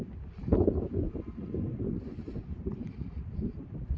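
Wind buffeting the microphone in uneven gusts, a low rough rumble that is strongest about a second in.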